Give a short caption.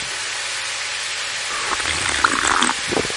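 Food frying in a pan, a steady sizzle, with a few light knocks.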